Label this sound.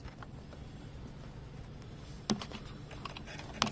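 car engine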